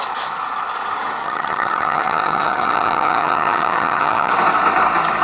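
An engine running at idle with a steady hum that grows louder about one and a half seconds in and eases off near the end.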